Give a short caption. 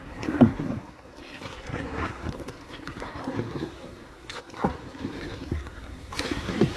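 Kayak paddling: the paddle blades dip and splash in calm water in an uneven run of strokes, with water dripping and sloshing around the hull.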